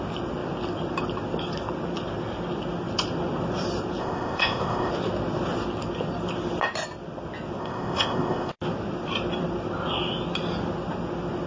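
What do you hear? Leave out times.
Metal fork clinking and scraping on a ceramic dinner plate while eating rice: scattered sharp clicks.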